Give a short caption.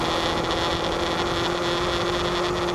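Mini sprint race car engine running hard, heard onboard the car.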